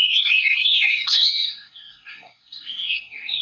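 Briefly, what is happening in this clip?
Oriental magpie-robin singing: fast, varied whistled phrases mixed with harsh rasping notes, in three bursts with short pauses between them.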